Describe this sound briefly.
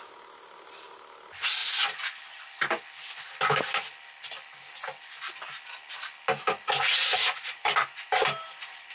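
Knocks and scrapes of wooden pieces being handled on a saw table.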